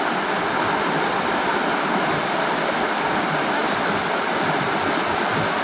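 Steady rushing of a creek running full, an even hiss of flowing water with no other events.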